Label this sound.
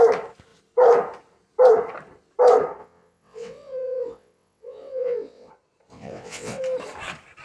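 dog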